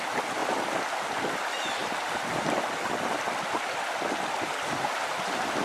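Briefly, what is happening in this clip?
A vehicle driving through a shallow, stone-bottomed creek: a steady rush of water churned up by the tyres, with low knocks from the bumpy ride over the creek bed.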